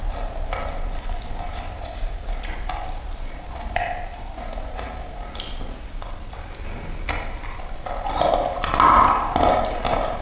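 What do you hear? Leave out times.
Close-miked crunching as a lump of dry chalk is chewed, an uneven stream of small crackling clicks.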